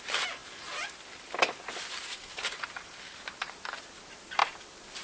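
Handling sounds of cleaning wet epoxy off a boat hull with a wooden scraper, paper towels and alcohol: a few short swishes and sharp clicks.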